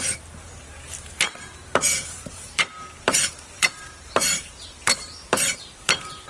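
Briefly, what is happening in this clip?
Broad-bladed kitchen knife chopping garlic and shallots on a wooden cutting board.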